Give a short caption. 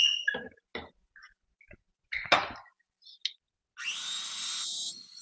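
A series of knocks and clicks as the vanilla bottle and the mixer are handled around a glass mixing bowl.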